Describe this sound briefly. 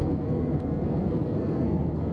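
Steady cabin noise inside an Airbus A320 in flight, heard from a window seat over the wing: a low, even roar of the engines and of air rushing past the fuselage.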